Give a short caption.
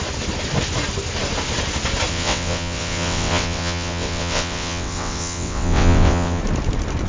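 Rock-crushing plant running: crusher and conveyors grinding stone, a continuous loud rattling and clattering din.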